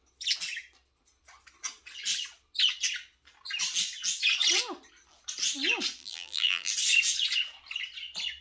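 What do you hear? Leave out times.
Several budgerigars chattering and chirping, with sharp squawks coming in bursts.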